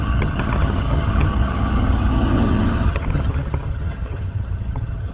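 KTM 530 dirt bike's single-cylinder four-stroke engine running on a gravel road, under heavy wind rumble on the helmet-mounted microphone. The engine note rises for about a second around the middle, and scattered sharp clicks and rattles run through it.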